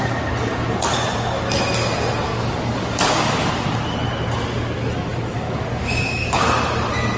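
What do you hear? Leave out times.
Badminton hall sound.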